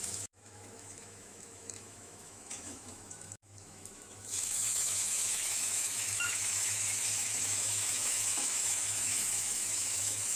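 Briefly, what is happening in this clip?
Chopped onion and vegetables sizzling in hot oil in a metal kadai, with a metal spatula scraping and clicking against the pan as they are stirred.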